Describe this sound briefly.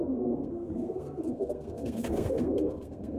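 Many racing pigeons cooing continuously in a small loft, a dense overlapping chorus.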